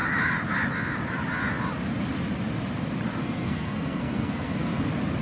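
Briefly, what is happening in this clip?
Steady low rush of sea surf and wind on the shore.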